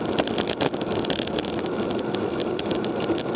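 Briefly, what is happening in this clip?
Steady rush of wind and tyre noise from a road bike riding at speed, heard through a camera mounted on the bike, with many small clicks and rattles throughout.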